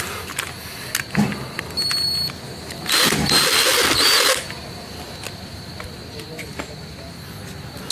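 A screwdriver working inside a plastic motorcycle handlebar switch housing: a few light clicks, then a noisy scraping burst of about a second and a half, starting about three seconds in.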